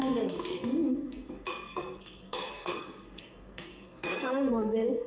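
Spoons and forks clinking and scraping against plates and bowls in a string of sharp clicks, with short bits of voice at the start and again near the end.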